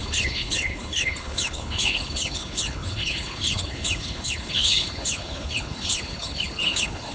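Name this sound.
baby birds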